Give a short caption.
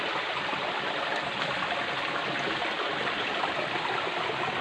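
Shallow forest stream running over rocks, a steady rushing trickle of water.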